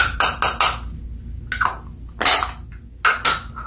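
Small plastic jars being tapped and shaken as chunky glitter flakes pour out into a glass dish: a quick run of four sharp rattling clicks, then a few more spaced apart, the loudest about two and a half seconds in.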